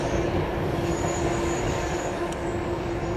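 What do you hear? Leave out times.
Freight train cars rolling past, wheels clattering and clacking over the rails.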